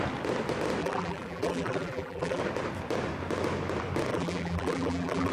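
Fireworks display: aerial shells bursting in a dense, irregular run of bangs and crackling.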